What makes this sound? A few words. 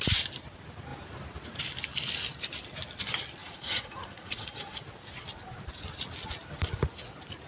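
monkey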